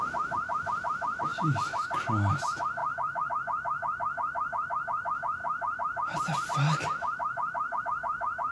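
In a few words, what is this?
car alarm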